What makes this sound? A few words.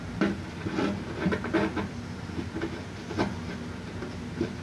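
screwdriver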